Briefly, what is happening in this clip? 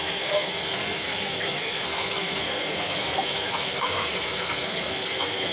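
Water running steadily from a bathtub tap, an even hiss, with a few faint small splashes.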